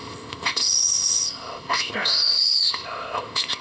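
Baby macaque screaming in distress while being grabbed by another monkey: two long, high-pitched, wavering screams, the first about a second in and the second about two seconds in. A short run of sharp clicks follows near the end.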